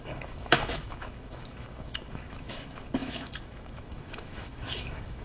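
A person chewing a mouthful of chili and rice close to the microphone, with soft wet mouth clicks and a sharp click about half a second in.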